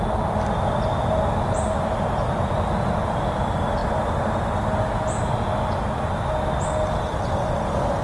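Steady woodland background noise with a faint steady hum, and three short, high, falling chirps from a bird.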